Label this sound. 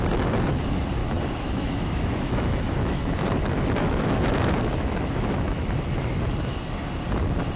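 jet engine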